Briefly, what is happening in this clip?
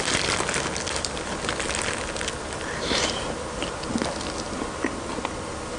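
Close-miked crunching and chewing of a crispy fried chicken wing.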